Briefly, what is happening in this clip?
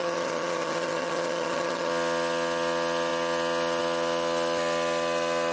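Compressed-air paint spray gun hissing as it sprays, over the steady hum of the air compressor.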